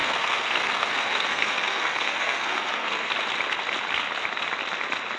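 Studio audience applauding, the applause starting to die away near the end.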